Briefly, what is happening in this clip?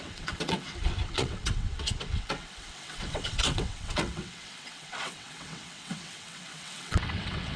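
Clicks, knocks and clatter of a portable butane camp stove being handled: its case lid moved, the gas canister fitted and a pot set on the burner.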